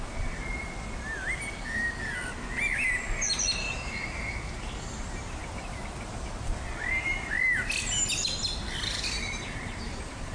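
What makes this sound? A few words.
bird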